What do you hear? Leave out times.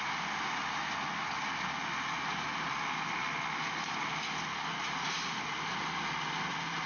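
Case IH 885XL tractor's diesel engine running steadily under load as it pulls a Welger AP 630 small square baler picking up hay.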